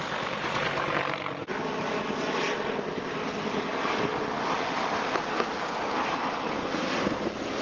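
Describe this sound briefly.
Road traffic, with a truck and other vehicles passing close by and their engines running.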